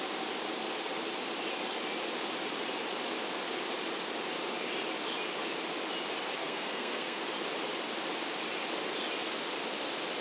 Soundscapes > Nature
Early Morning Windchimes and Birds 51025
Audio recording of sounds taken from my condo's deck. It was a few hours before sunrise and the birds began to chirp. It was also windy so I managed to record a "soup" consisting of bird chirps, wind, and windchimes. Recorded with a Zoom H6 Essential . Edited in AVS Audio editor.